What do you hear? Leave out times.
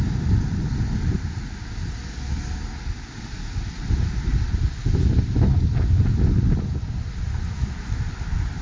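City street traffic passing through an intersection, with wind buffeting the microphone in uneven gusts.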